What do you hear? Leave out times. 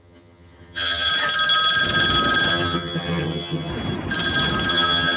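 Push-button desk telephone ringing.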